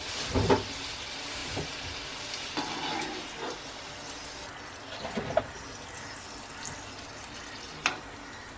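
Puris deep-frying in hot oil in a kadai: a steady sizzle, with a few brief clinks of a steel slotted spoon against the pan.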